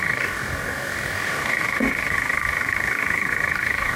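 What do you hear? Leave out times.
Common nightjar churring.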